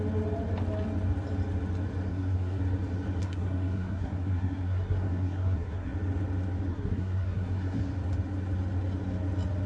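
Steady low machine hum, with a few faint knocks of a spatula against a clay cooking pot.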